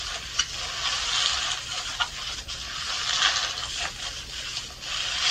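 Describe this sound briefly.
Soapy sponge soaked in foaming hand soap being squeezed by hand.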